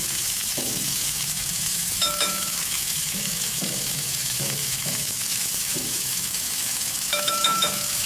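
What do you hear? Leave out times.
Chicken breasts and vegetable pieces sizzling steadily on a hot flat-top griddle. Tongs clink and tap now and then, about a dozen short clinks, some ringing briefly like a glass bowl being struck.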